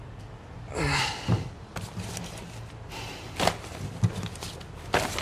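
A man's breathy sigh about a second in, then scattered light knocks and rustles as a backpack and school things are handled on a desk.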